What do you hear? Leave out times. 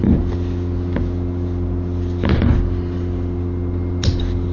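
A few scattered clicks.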